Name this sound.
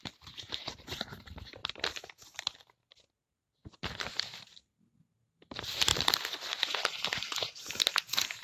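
paper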